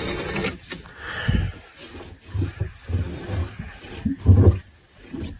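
A bare hand wiping the frosted, wet inside of a van's rear window, rubbing and squeaking on the glass in several short strokes, the loudest about two-thirds of the way through.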